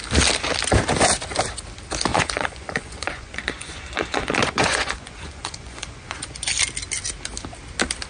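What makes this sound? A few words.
rustling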